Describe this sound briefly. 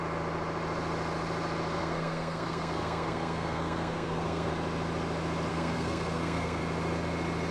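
A bus engine running at a steady note and growing steadily louder as the bus draws near.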